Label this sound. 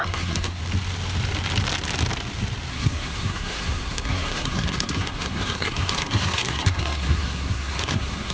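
siren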